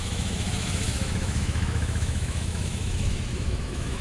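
Steady outdoor background noise: a low rumble with a hiss above it, the hiss brightest about a second in.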